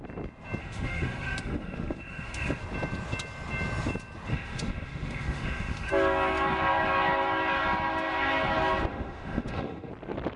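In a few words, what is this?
train horn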